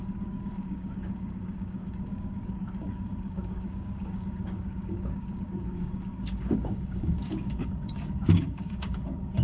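Outboard motor running with a steady hum, with wind rumbling on the microphone and a few sharp knocks on the boat, the loudest about two-thirds of the way through.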